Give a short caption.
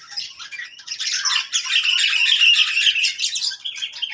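Mixed aviary flock of lovebirds, budgerigars and other small cage birds chattering: a dense mix of shrill squawks and chirps with a few brief lulls.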